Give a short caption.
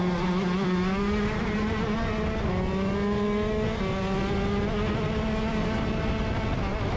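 ROK Shifter kart's 125cc two-stroke gearbox engine at racing speed, revving up in repeated rising runs, each broken off by a gear change.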